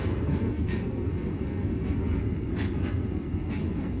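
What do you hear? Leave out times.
Osaka Metro 22 series subway train running between stations, heard from inside the car: a steady low rumble of wheels on rail with scattered clicks from rail joints.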